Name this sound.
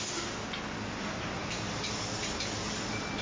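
MIG welder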